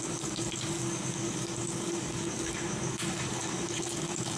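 Besan pakoras deep-frying in hot oil: a steady bubbling sizzle with scattered small crackles and pops, one sharper pop a little past halfway.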